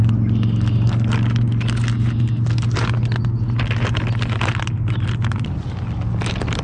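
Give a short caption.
Plastic zip-top bag crinkling and rustling as a fish is handled and slipped into it, in a run of quick crackles.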